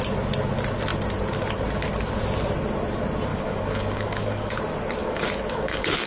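Plastic courier mailer bag crinkling and crackling as it is slit open with a pointed tool. The crackles come sparsely at first, then thicker and louder in the last couple of seconds as the cut opens up.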